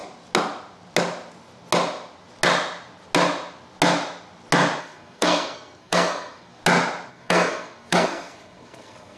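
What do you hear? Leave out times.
A hammer driving a wooden cribbing block under a pallet beam.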